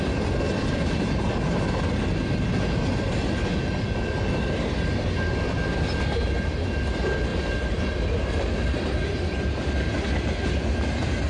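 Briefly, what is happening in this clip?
Freight train cars (tank cars, gondolas and covered hoppers) rolling past close by: a steady heavy rumble of steel wheels with clickety-clack over the rail joints. A thin, steady high tone runs through it.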